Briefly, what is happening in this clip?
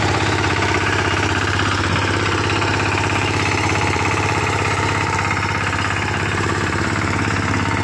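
Walk-behind power tiller's small engine running steadily under load as its rotary tines churn dry, clumpy soil.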